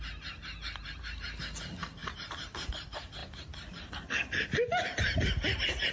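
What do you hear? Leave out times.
Laughter in quick repeated bursts, rising in two louder bouts.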